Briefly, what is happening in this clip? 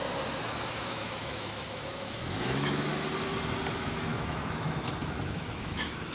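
Gust-front wind rushing over the microphone as a steady noise.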